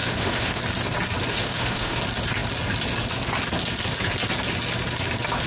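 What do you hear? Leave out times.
Egg rolls frying in hot oil in an electric skillet: a steady sizzle with small crackles and occasional pops.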